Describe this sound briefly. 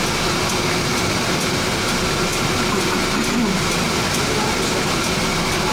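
Tram running along its track, heard from on board: a steady rolling rumble.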